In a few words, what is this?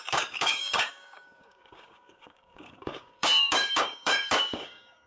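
gunshots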